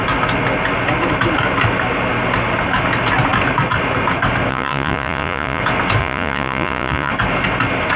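A steady low mechanical hum with frequent irregular clicks and crackles over it.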